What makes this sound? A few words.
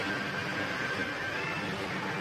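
milling machine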